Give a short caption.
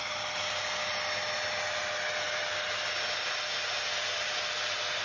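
Delta ULV cold fogger's electric blower motor running steadily while it sprays a disinfectant mist: a constant rush of air with a steady whine.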